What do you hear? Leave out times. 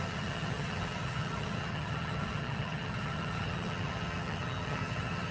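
Heavy diesel engines of a Liebherr 984 shovel excavator and a Terex TR100 haul truck running steadily while the excavator digs, swings and loads.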